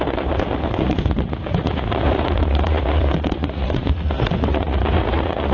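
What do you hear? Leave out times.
A fireworks display of aerial shells bursting in quick succession, a dense run of bangs and crackles.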